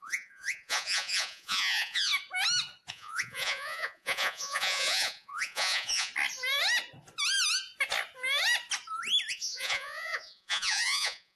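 Rose-ringed parakeet (Indian ringneck) calling and chattering: a rapid run of short, high-pitched squawks and chirps, many sweeping up or down in pitch, with brief pauses between bursts.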